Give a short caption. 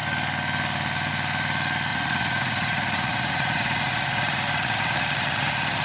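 Pasquali 425 compact tractor's engine running steadily while it drives a rear Maschio rotary tiller through the soil. It grows louder as the tractor comes close and passes.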